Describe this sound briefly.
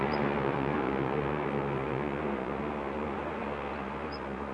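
Long electric-hauled freight train rolling along the mountain line: a steady rumble of many wagons' wheels on the rails.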